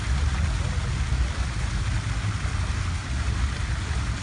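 Steady rushing and splashing of a small waterfall cascading over rocks, with a low rumble underneath.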